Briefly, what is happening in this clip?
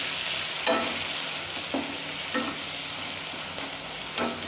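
Sliced onions and whole spices sizzling in hot mustard oil in a kadhai.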